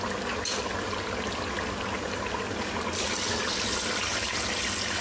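Water poured from a jug into an aluminium pressure cooker of fried mutton trotters in oil and masala, splashing in about three seconds in. This is the water added to make the broth.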